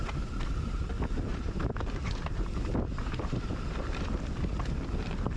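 Wind buffeting the microphone during a fast downhill ride, a steady low rush, with frequent small knocks and rattles from riding over rough ground.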